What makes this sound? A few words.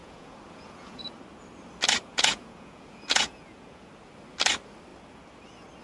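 climber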